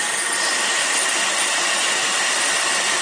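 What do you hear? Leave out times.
Metal lathe running while a cutting tool turns a steel shaft: a steady machine noise with a constant high whine.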